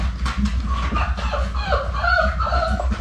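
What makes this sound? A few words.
puppy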